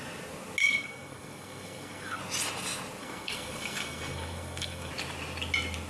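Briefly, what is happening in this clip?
Chopsticks clicking and scraping against a plate of udon noodles at irregular moments.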